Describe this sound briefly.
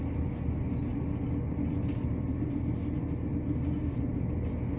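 Inside a ScotRail Class 170 Turbostar diesel multiple unit running at speed: a steady low rumble from wheels on the rails and the underfloor diesel engine. A faint steady hum and scattered light clicks sit over it.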